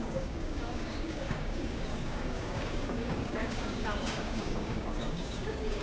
Berlin, Friedrichstr., bookstore - christman bookstore 2015
Berlin, Germany, 23 December 2015, ~17:00